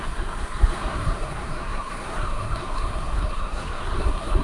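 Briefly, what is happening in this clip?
Wind buffeting a bike-mounted camera's microphone while road cycling, with a steady rush of tyre and road noise.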